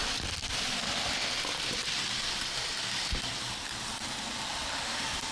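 Model train running on the layout's track, heard close to the wheels: a steady rattling hiss of wheels on the rails with scattered clicks over rail joints, one sharp click a little after three seconds in.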